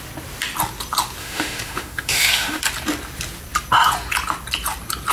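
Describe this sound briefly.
Close-miked eating of small sea snails in chili: many sharp clicks of shells against teeth and spoon, chewing, and a few longer hissing sucks as the snail meat is drawn from the shells.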